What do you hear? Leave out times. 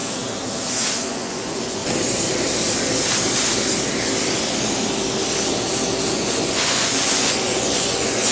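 Sagola 4600 Xtreme HVLP spray gun hissing as it sprays clear coat.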